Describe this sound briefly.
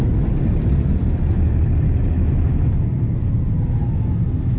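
Diesel locomotive engine running steadily under way, a loud, even low rumble heard from the cab window as the locomotive rolls down the track.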